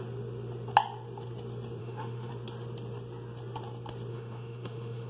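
Spatula scraping grated carrot out of a glass bowl: soft scrapes and a few light clicks, with one sharp knock against the glass about a second in, over a steady low hum.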